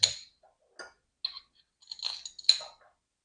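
Long steel AN quarter-inch bolts clinking against an aluminum propeller hub as they are slid through its bolt holes one by one: a scatter of light metallic clicks and taps, the sharpest a little under 2.5 seconds in.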